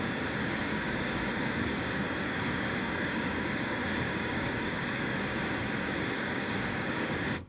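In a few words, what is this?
torch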